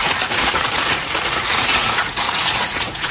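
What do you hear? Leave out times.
Plastic courier mailer bag crinkling and tearing as it is pulled open by hand, with the white wrapping of the contents rustling as it is pulled out.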